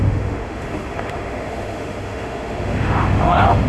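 Low, steady rumble of a car heard from inside the cabin, a little louder for the first half-second. A faint voice comes in near the end.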